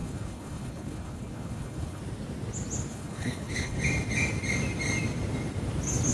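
A bird calling in a run of short, repeated chirps from about three and a half to five seconds in, with a couple of brief high chirps around it, over a low steady background rumble.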